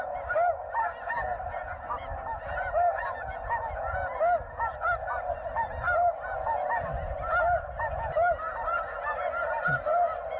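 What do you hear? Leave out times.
Snow geese calling in a dense, unbroken chorus: many overlapping high yelping honks from a large flock.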